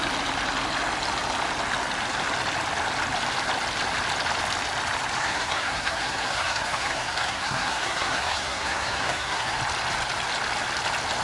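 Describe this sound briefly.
Steady rush of running water with no break or change.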